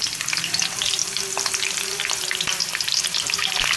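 Slit green chillies and whole spices sizzling in hot oil in a wide metal pan, a steady crackle of many small pops as the moisture in the fresh chillies hits the oil.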